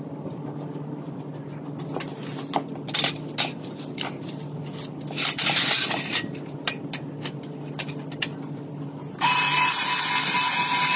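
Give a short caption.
Electric hedge trimmer running in two steady spells, each with a whine.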